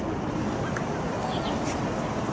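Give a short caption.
Outdoor tennis-court ambience: a steady background hum with a few faint sharp clicks and a couple of short high chirps.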